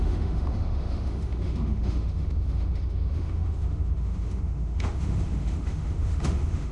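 Bus driving along a city street, heard from inside: a steady low engine and road rumble, with two sharp knocks or rattles in the second half.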